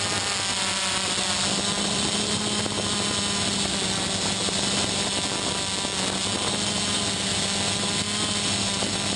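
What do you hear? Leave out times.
XP2 quadcopter's electric motors and propellers whining steadily in flight.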